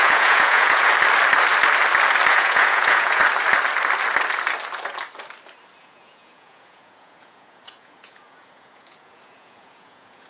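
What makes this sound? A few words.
crowd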